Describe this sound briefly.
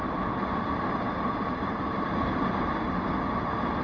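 Aprilia SR 150 scooter cruising at a steady speed: wind rush over the microphone mixed with the even drone of its single-cylinder engine, with a steady hum running through it and no change in pace.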